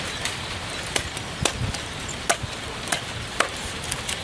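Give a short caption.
Cleaver chopping a raw chicken on a wooden chopping block.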